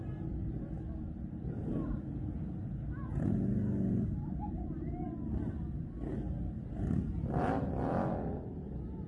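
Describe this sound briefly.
Several cruiser motorcycles riding slowly past in a procession, their engines giving a steady low rumble.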